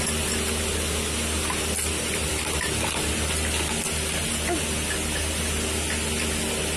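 Steady low hum of room tone, with a few faint taps and clicks scattered through it.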